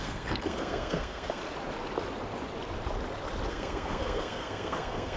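Sea water lapping and splashing, with a steady low rumble of wind on the microphone and a few small ticks.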